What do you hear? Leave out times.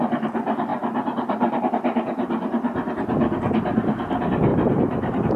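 Steam locomotive and its coaches running, with a fast, continuous rhythmic clatter that slowly grows louder.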